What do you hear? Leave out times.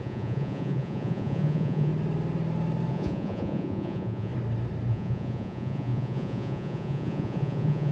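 International 4600 dump truck's 7.3 IDI non-turbo V8 diesel running under a load of about 8 tons while driving on the road. The engine note drops and picks up again a few times.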